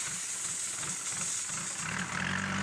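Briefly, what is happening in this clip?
JCB backhoe loader's diesel engine running and revving up and down as the front bucket digs into and lifts crushed gravel.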